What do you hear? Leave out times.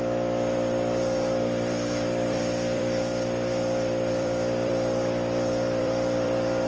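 An engine ticking over at a low idle.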